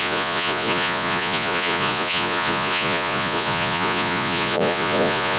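Chopped vegetables sizzling in oil and a little water in a frying pan over a gas flame, with scattered crackles. A single short knock about four and a half seconds in.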